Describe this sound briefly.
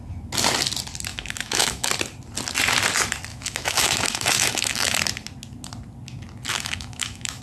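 Jewellery packaging being crinkled and torn open by hand, in irregular bursts with short pauses between them.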